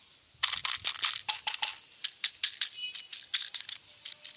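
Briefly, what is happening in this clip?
Hands handling plastic-wrapped sweets and plastic containers: sharp taps and clicks, and bursts of plastic wrappers crinkling and crackling.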